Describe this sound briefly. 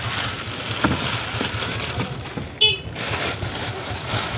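Clear plastic wrapping being pulled off and crumpled by hand, a steady crinkling and rustling.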